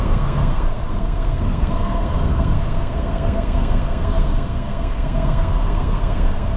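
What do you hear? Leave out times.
Inside a moving Damri Royal Class coach at road speed: a steady low rumble of engine and tyres, with a few steady whining tones held over it.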